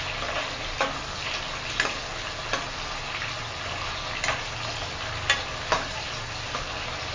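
Tomatoes, onion and curry leaves sizzling in hot oil in a kadhai, stirred with a metal ladle that scrapes and knocks against the pan several times.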